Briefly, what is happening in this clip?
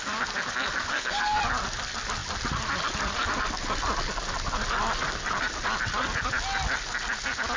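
A crowded flock of domestic ducks, mostly Pekins, quacking and chattering without pause, with some louder honking calls among them.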